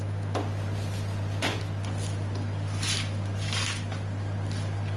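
Boning knife cutting along the seam between the rib fillet and the rib bones while the meat is pulled away: about four short cutting and scraping sounds over a steady low hum.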